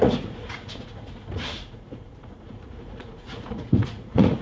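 Plastic body panels of a Ski-Doo Gen 5 snowmobile being worked off their clips: a few scattered clicks and knocks with a short scrape, and a sharper knock near the end.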